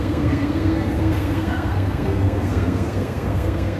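Steady low rumble of a metro train and station, with faint voices over it.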